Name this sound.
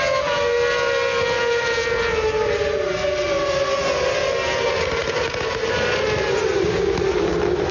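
motorcycle engine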